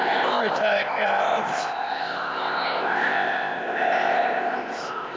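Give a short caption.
Players' voices calling across a gymnasium, with dodgeballs bouncing and striking the hard court floor a few times, echoing in the hall.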